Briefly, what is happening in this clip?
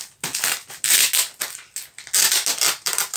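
Brown kraft wrapping paper crinkling and rustling as it is folded and creased around a parcel by hand.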